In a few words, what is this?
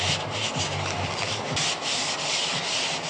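paper towel rubbing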